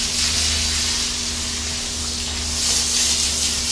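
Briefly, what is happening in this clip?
Water spraying from a garden hose nozzle onto a horse's wet coat.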